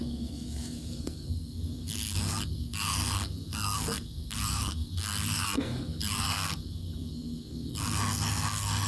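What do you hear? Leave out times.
Electric nail drill running with a steady hum, its bit grinding against an acrylic nail in repeated short passes that start and stop. It is filing away lifted acrylic product.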